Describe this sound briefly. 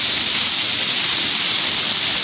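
Water jets of a plaza floor fountain spraying up and splashing back onto the pavement: a steady, loud rush of falling water.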